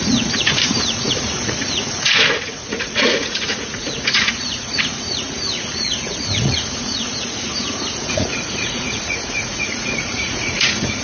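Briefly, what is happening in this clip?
Steady high-pitched insect drone with two runs of quick, falling bird chirps, and a few sharp knocks scattered through.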